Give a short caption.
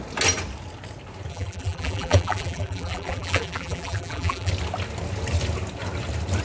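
Washing dishes by hand under a running kitchen tap: steady water from the faucet into the sink, with a few sharper clatters of dishes.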